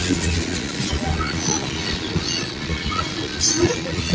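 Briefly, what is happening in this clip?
Freight train of covered hopper cars rolling past: a steady rumble and rattle of steel wheels on the rails.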